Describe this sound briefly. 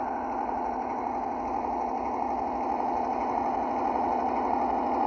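Simulated ZIL-131 V8 truck engine from an RC model's sound module, played through a small speaker and running steadily.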